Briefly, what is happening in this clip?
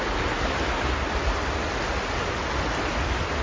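Steady rushing of a broad river's flowing water, an even hiss with a low fluttering rumble underneath.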